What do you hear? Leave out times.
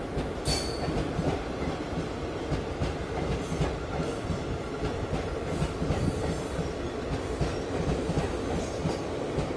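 Blue Indian Railways passenger coaches passing close by at speed.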